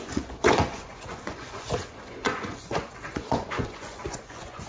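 Hands digging through a cardboard box full of foam packing peanuts: a string of about six short rustling, crunching bursts.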